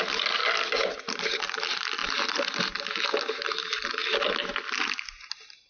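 Plastic bag crinkling with small plastic clicks and scrapes as a Clack water-softener bypass valve is worked off the control valve by hand. The handling noise dies away about four and a half seconds in.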